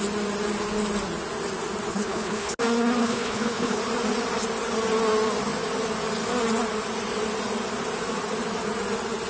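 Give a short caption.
Bees buzzing.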